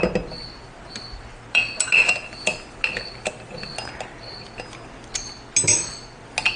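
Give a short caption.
Steel lathe adapter parts and cap screws handled on a workbench.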